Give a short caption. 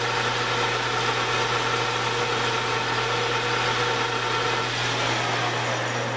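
Metal lathe running as a carbide insert cuts a bushing.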